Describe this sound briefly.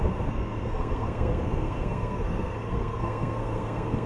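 A faint low rumble.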